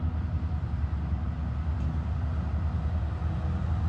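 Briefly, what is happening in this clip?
A CBH grain train's diesel locomotive running through a rail yard.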